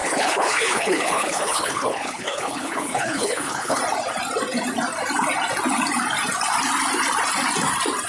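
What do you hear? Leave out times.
Stream water running and splashing over rocks.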